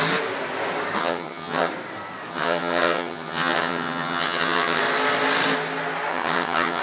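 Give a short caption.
Grave Digger monster truck's supercharged big-block V8 revving hard over and over, its pitch rising and falling as the truck drives and launches over the dirt jumps.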